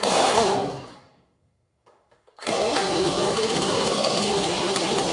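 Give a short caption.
Stihl two-stroke chainsaw being pull-started.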